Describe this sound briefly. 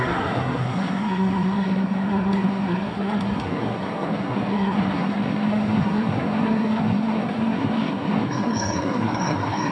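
Class 14 diesel-hydraulic locomotive's Paxman Ventura diesel engine running as the locomotive runs round its train, a steady whine over the engine noise.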